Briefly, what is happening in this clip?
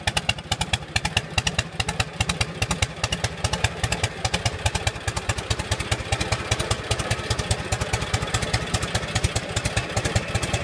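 Harley-Davidson FL Duo Glide's Panhead V-twin running steadily at idle, a continuous train of firing pulses.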